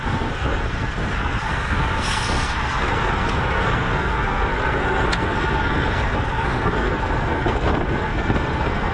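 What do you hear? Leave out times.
Wind rushing over the microphone of a camera on a road racing bicycle moving at about 25 mph, with tyre and road noise beneath.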